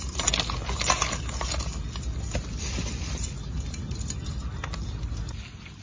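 Live crabs and snails shifting in a metal pot as a hand rummages through them: shells clicking and rattling against each other and the pot's sides, the sharpest clicks near the start and about a second in, over a low rumble.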